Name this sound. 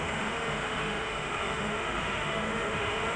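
truck engine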